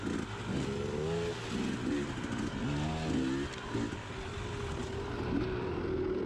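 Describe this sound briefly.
A KTM 300 XC's two-stroke dirt bike engine being worked on a trail, its pitch rising and falling again and again with quick throttle changes.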